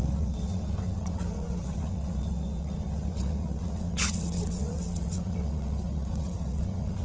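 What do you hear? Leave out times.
A steady low engine hum, as from a motor idling nearby, with faint voices in the background.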